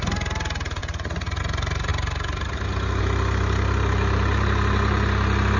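Swaraj 744 FE tractor's three-cylinder diesel engine running steadily with a fast, even beat, pulling a trolley heavily loaded with wooden poles.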